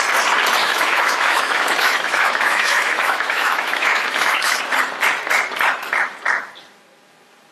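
Audience applauding, the applause thinning to a few scattered claps and dying out about six and a half seconds in.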